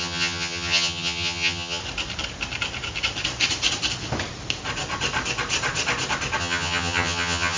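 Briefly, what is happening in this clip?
A small hand scraper tool scratching at watercolour paper in quick, rapid strokes, picking dried masking fluid off the painting.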